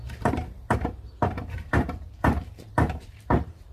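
A hammer striking wood in a steady rhythm, about two sharp blows a second.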